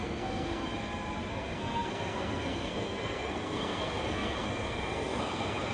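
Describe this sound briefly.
London Underground Central Line 1992 stock train accelerating away, its traction motors whining in several rising tones over wheel-on-rail rumble.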